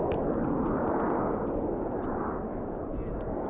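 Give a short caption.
ShinMaywa US-2 amphibian's four turboprop engines droning as it climbs away after takeoff, with voices heard over it.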